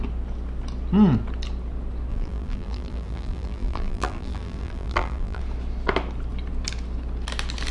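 Two people chewing pieces of a milk chocolate bar topped with dried ginger, with wet mouth clicks and smacks about once a second in the second half. There are two short falling hums near the start.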